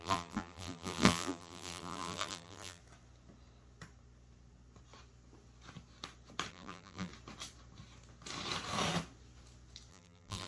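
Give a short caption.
Rustling and crinkling of wrapping paper and packing material, with scattered knocks, scrapes and squeaks of styrofoam packing blocks being handled and pulled apart.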